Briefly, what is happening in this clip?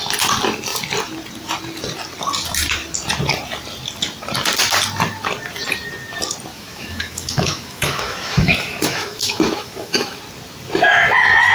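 Shih tzu crunching and chewing a cracker, in irregular crisp crunches.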